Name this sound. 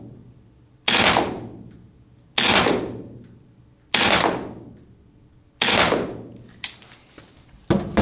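airsoft gun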